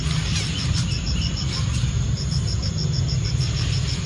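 An insect chirping in a rapid train of evenly spaced, high-pitched pulses, several a second, with a short break about halfway through. A steady low rumble runs beneath it.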